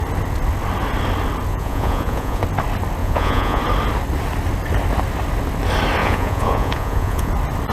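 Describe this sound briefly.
A small fire of dry grass and twigs being lit and tended, with faint scattered crackles and the handling of sticks, over a steady low rumble.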